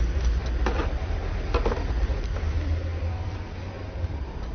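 Black plastic drill carrying case being handled and its lid opened, giving a few sharp clicks and knocks of plastic and the metal drill bits inside, over a low steady rumble.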